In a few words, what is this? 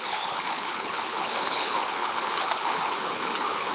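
stream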